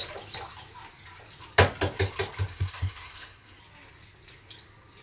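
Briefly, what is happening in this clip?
Kitchen work sounds: water splashing briefly.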